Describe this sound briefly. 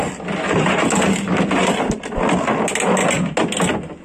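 Plastic toy excavator clattering and scraping against a plastic pickup-bed liner as it is handled, a dense run of clicks and scrapes.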